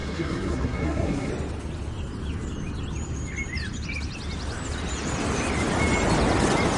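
Outdoor nature ambience: a steady rushing noise that swells and eases, with birds chirping over it, most busily about one and a half to three and a half seconds in and again near the end.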